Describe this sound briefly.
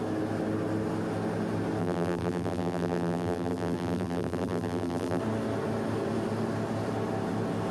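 Airboat engine and propeller running steadily at cruising speed, a loud drone.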